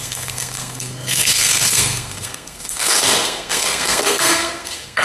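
Plastic wrapping crinkling as it is pulled off a bundle of steel tubes, in two long rustles. About five seconds in, the bare metal tubes clink together and ring.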